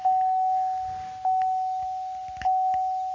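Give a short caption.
Chevrolet Colorado's dashboard warning chime at key-on.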